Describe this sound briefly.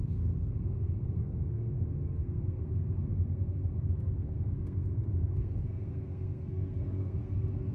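A car driving along a road: a steady low rumble of engine and tyres, with an engine hum that drifts slightly up and down in pitch.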